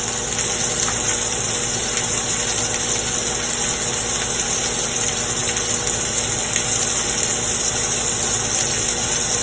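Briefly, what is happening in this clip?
Steak sizzling in a hot frying pan: a steady hiss over a steady low hum.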